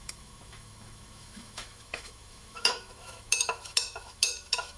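Glass stirring rod clinking against a glass beaker as manganese carbonate powder is stirred into water. The clinks are sharp and irregular, several a second, and start about three seconds in after a stretch with only a low steady hum.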